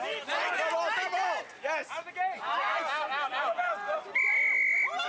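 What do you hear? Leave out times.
Men shouting over one another on a rugby pitch during a tackle and ruck.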